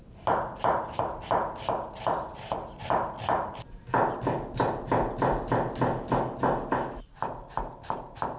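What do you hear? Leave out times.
Knife chopping food.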